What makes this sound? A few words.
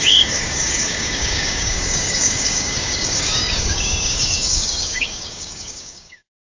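birds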